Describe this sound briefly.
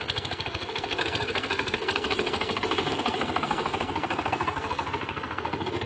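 VST Shakti 13 DI power tiller's single-cylinder diesel engine running steadily under load as its rotary tiller churns a flooded paddy, a loud, rapid, even knocking.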